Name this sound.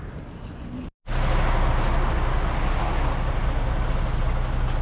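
bus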